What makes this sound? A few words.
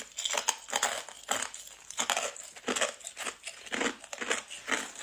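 ice chewing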